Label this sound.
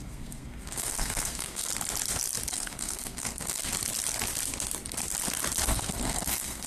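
plastic wrapper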